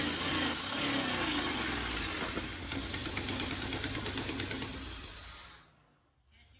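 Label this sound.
car engine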